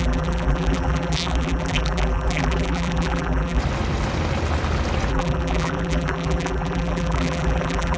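Coconut-milk sauce simmering in an electric skillet: a steady bubbling hiss, with a few faint ticks as citrus juice is squeezed in over the fish.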